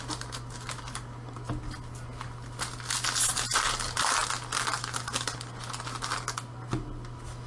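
Foil wrappers of hockey card packs crinkling as they are handled, in bursts that are strongest about two and a half to four and a half seconds in. A single sharp click comes near the middle, over a steady low hum.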